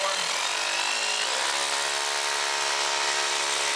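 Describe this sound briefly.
Corded rotary hammer drill running continuously as it bores into a masonry wall.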